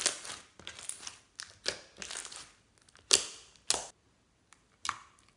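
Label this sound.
slime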